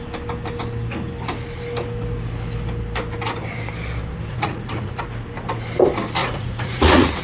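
Scattered light clicks and taps of tools and parts being handled, with two louder knocks about five and a half and six and a half seconds in, over a steady low hum.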